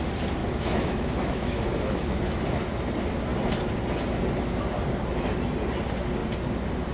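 Taiwan Railway EMU700 electric commuter train running at speed, heard from inside the passenger car: a steady rumble of wheels on rail with motor hum and a few sharper clicks.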